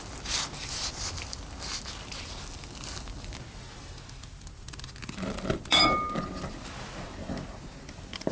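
Gloved hands handling soft flatbread, a quiet rustling. Then flour is poured from a measuring cup into a glass mixing bowl. About six seconds in comes a sharp, ringing clink of glass, the loudest sound, followed by a lighter knock and a second ringing clink near the end.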